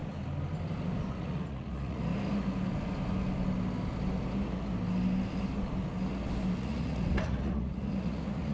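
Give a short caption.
Caterpillar 420E backhoe loader's four-cylinder diesel engine running steadily at raised revs.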